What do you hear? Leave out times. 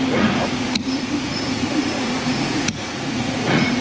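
Steady machine hum in a workshop.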